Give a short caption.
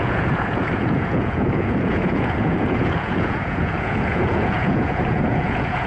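Sea water splashing against shore rocks with wind on the microphone, a steady rushing noise.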